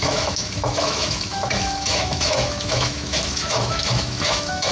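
Wooden spatula stirring and scraping raw rice grains through hot oil in a frying pan, the oil sizzling as the rice starts to roast. The strokes come two or three a second.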